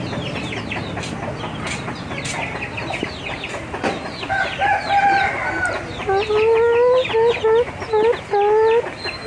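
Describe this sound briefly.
Wild chicken (red junglefowl) clucking and calling.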